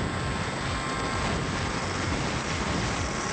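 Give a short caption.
Onboard audio from a HobbyKing Bix3 foam RC plane in flight: loud wind rush and buffeting over the camera, with the steady whine of its electric motor and pusher propeller.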